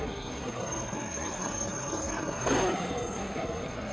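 Steady background hubbub of an airport terminal, with one short, loud hiss about three-quarters of the way through.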